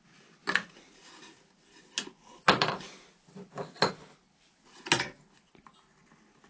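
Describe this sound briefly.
Knocks and clicks of a hickory ramrod and a small marking tool being handled against a wooden jig on a workbench.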